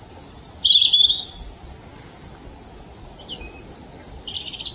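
Garden birdsong: a short chirping phrase about a second in, then more chirps building near the end, over faint outdoor background noise.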